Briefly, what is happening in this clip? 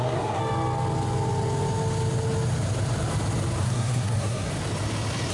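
Norfolk Southern diesel freight train going by.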